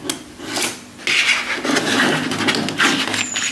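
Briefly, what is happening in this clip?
Small neodymium magnet balls clicking and snapping together as bars of spheres are pressed into a panel, with many sharp clicks between stretches of rubbing and rolling noise as the balls slide over the table.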